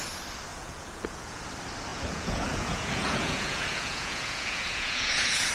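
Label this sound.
sea waves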